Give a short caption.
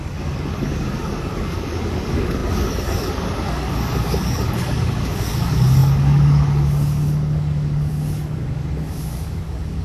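Heavy truck engine running, with traffic passing on a rain-wet road.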